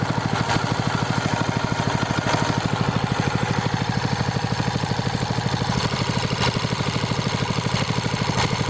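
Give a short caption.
Lifan KP230 8 hp single-cylinder four-stroke petrol engine running steadily, with the valve clatter heard over the muffler.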